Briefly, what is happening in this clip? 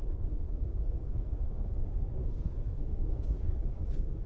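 A steady low rumble.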